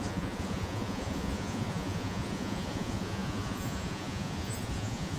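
Steady outdoor street ambience: a low, even rumble of traffic, with a few faint high chirps now and then.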